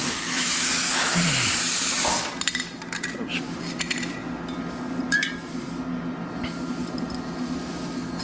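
Plasma cutter's air jet hissing steadily, cutting off about two seconds in. Then come light metallic clinks and clicks of tools and steel plate being handled, over a steady low hum.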